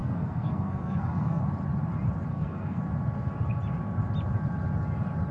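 Steady low outdoor rumble, like wind on the microphone, with a few faint, short bird chirps scattered through it.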